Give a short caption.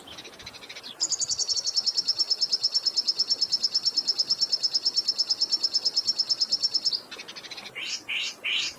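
Recorded songbirds singing rapid, rolling high trills and short chattering phrases over a steady hiss of flowing water.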